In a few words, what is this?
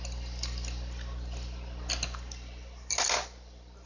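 hum and tapping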